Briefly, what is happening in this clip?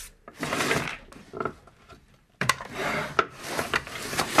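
Irregular scraping and clinking of metal parts of a mitre saw being handled, as the saw's fence is worked loose from the base.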